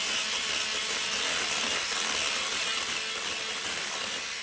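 Electric hand mixer running steadily, its beaters whisking waffle batter in a glass bowl. It switches off shortly before the end.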